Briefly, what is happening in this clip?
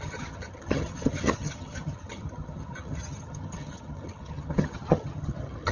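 Unpacking binoculars by hand: cardboard box, soft carry case and wrappings rustling, with scattered light knocks and clicks.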